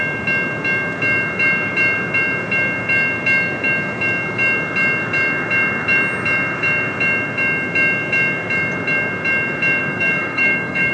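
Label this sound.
train horn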